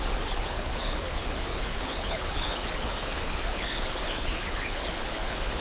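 Steady outdoor hiss with a low hum underneath and faint, short bird chirps now and then.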